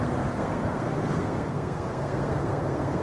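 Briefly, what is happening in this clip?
Steady low engine drone, an even hum of several pitches over open-air background noise, with no change in level.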